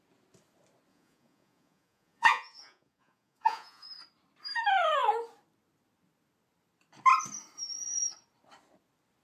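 A white Shiba Inu barking and yelping in four separate outbursts, one of them a long whine that falls in pitch. It is vocalising in frustration at a dried hoof chew that it cannot get.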